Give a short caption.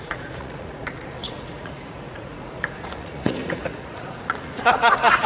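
Table tennis rally: the ball clicks off the bats and the outdoor table in a run of sharp ticks.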